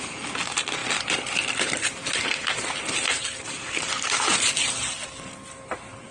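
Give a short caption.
Plastic shrink-wrap being picked at and peeled off a sealed Blu-ray steelbook case.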